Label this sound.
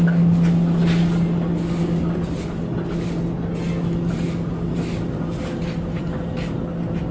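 hum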